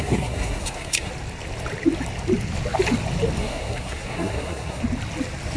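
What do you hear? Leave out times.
Small waves lapping and gurgling irregularly at the water's edge, over a steady low wind rumble on the microphone.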